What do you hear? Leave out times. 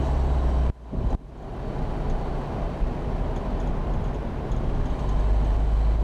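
Steady rumble of a car being driven, engine and road noise heard from inside the cabin, strongest at the low end.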